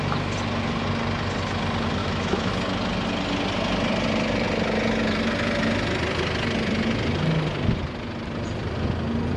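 Car engine running with road noise, a steady low drone whose note shifts and wavers about seven and a half seconds in.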